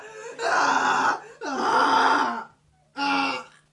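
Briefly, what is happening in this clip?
A person's voice making loud, strained non-speech sounds.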